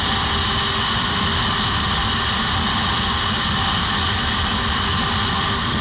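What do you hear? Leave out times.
Arctic Cat snowmobile's two-stroke engine running steadily at speed, heard from on the sled.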